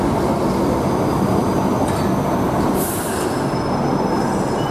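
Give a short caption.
Hong Kong MTR Light Rail car rolling past on curved track: a steady rumble of wheels and running gear with wheel squeal on the curve.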